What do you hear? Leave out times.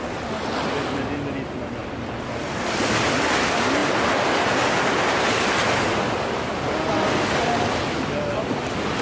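Ocean surf washing against the shore in long swells.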